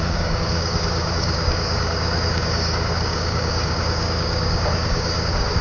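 Truck-mounted borewell drilling rig running steadily: a low, even engine hum with a steady high whine above it.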